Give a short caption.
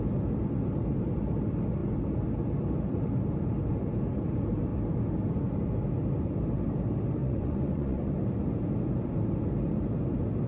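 Steady low noise inside an airliner's passenger cabin: the even drone of engines and air, unchanging throughout.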